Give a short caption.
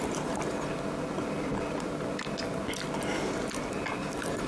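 A person chewing a mouthful of soft cream-cheese cheesecake close to the microphone, with many scattered small wet clicks and smacks, over a steady faint hum.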